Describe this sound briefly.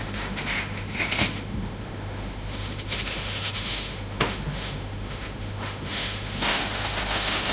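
Plastic packaging of a diamond-painting kit being handled.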